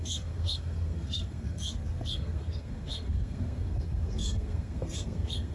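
A small bird chirping over and over, short high notes about two a second, faint over a low steady rumble.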